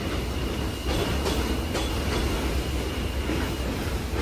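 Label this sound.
subway train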